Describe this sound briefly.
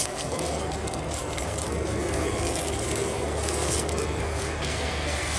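Steady low rumble of road traffic, with the crackle and rustle of black plastic trash bags being dug through by hand.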